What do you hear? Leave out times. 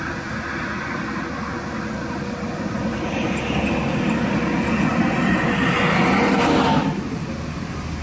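Traffic on a concrete toll road: tyre and engine noise from passing cars and trucks.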